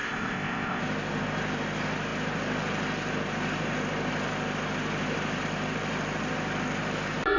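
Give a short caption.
Steady mechanical running noise of a Pantsir-S1 air-defence vehicle, its power unit and turret drives humming.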